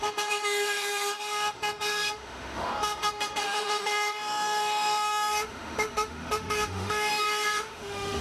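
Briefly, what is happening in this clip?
Heavy trucks (Scania, DAF and MAN tractor units) driving past one after another and sounding their horns.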